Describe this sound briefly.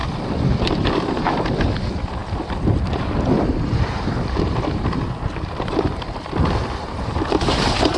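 Orbea Wild FS electric mountain bike descending a rough dirt trail at speed: tyres rolling over the ground, with many short rattles and knocks from the bike, under heavy wind rumble on the action camera's microphone.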